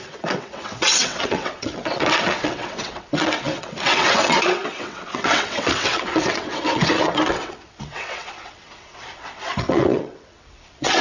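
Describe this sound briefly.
Plastic wrapping crinkling and cardboard and pulp packaging scraping and knocking as a wrapped coffee machine is pulled out of its box.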